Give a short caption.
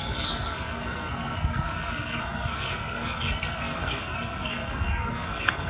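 Many birds calling and chirping, with short chirps repeated in runs over a steady outdoor background.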